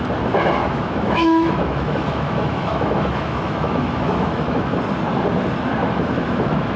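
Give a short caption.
Seibu Railway electric commuter train running at speed, heard from just behind the driver's cab: steady wheel and motor noise with the clack of rail joints.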